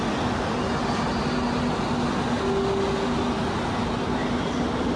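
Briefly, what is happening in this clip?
Metro train carriage heard from inside: a steady running rumble with a constant low hum.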